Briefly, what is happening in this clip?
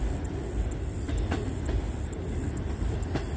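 Freight train of autorack cars rolling past at close range: a steady rumble of steel wheels on rail, broken by frequent clicks and clacks as the wheels cross the rail joints.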